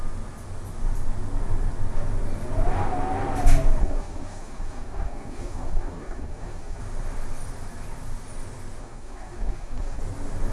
Soundscapes > Nature
Whistling wind
The haunting sound of wind whistling through the gap in a door. Recorded in October 2011 using an Edirol R-09HR field recorder.